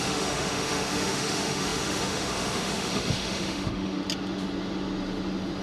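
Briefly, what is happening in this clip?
Steady engine drone heard from inside a parked vehicle on an airport ramp.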